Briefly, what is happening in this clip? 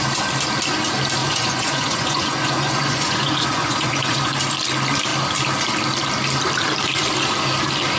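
Tap water running into a ceramic bathroom sink as makeup brushes are washed and scrubbed on a silicone cleaning pad.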